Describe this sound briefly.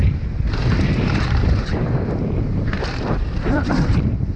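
Wind buffeting an action camera's microphone over the rumble and rattle of a downhill mountain bike's tyres and frame on a rough dirt and gravel trail, rising and falling irregularly with the bumps.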